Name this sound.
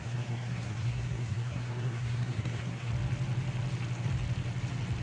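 sizzling pan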